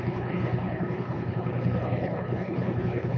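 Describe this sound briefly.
Single-engine light aircraft's propeller engine droning steadily, heard from inside the cockpit on the landing approach.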